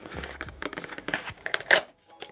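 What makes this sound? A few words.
foil wrapper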